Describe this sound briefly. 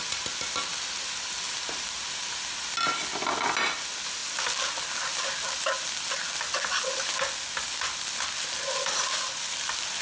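Ground beef sizzling in a large nonstick pot while a wooden spatula stirs it, scraping and knocking against the pan in uneven clicks over a steady hiss.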